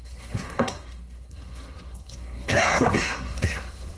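A person coughing a little under three seconds in, after a few faint clicks.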